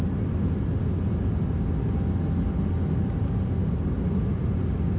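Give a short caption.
Steady cabin noise inside an Embraer 190 jet airliner in flight: the deep, even rumble of its GE CF34 turbofan engines and the airflow past the fuselage, with a faint steady whine above it.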